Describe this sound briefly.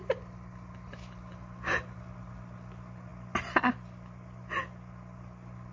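A person's short breathy sounds, like stifled chuckles or snorts, five or so at irregular intervals over a steady low hum.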